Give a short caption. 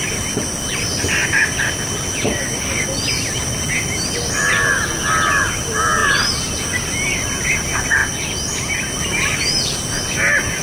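Wild birds chirping and calling in a rural morning chorus, some in quick runs of repeated notes, over a steady high-pitched hum.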